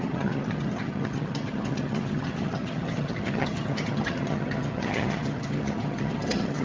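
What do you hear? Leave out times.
French bulldog puppy eating raw food from a plate: a run of small, irregular wet clicks and smacks from its mouth lapping and chewing.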